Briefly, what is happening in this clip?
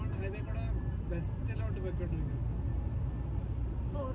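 Steady low rumble of a car's road and engine noise, heard inside the cabin at highway speed.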